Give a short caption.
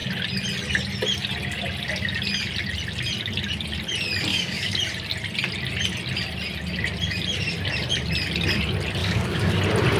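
Water trickling and splashing steadily, with a low hum underneath.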